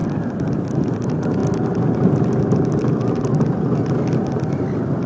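Go-kart engines running steadily as the karts drive around the track, heard from aboard a moving kart.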